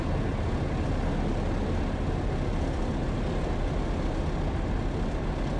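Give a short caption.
Single-engine light aircraft's piston engine and propeller heard from inside the cockpit during the takeoff run.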